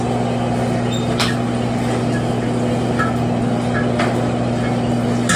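Microwave oven running with a steady low hum. A few faint sharp clicks come through it, the clearest just before the end, as the Vaseline inside heats and pops.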